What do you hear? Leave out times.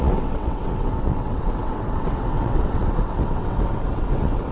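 Honda sport motorcycle cruising steadily at about 45 mph: engine running under a heavy rush of wind and road noise, with a faint steady whine.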